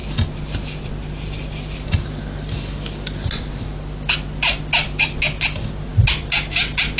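Short squeaks of a colouring tool's tip rubbed over card while colour is blended. A few come early, then a quick run of them, about three a second, from about halfway through; the squeak is called very satisfying.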